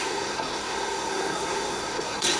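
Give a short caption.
Hand hammer striking steel, a handled cutting tool set on a red-hot railroad spike on a small anvil.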